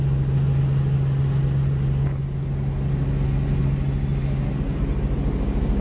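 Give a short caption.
Helicopter in flight, heard from inside the cabin: a steady engine and rotor drone with a strong low hum.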